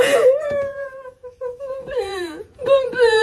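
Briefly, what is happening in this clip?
Women crying with joy.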